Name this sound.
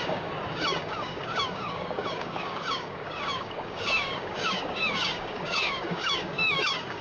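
birds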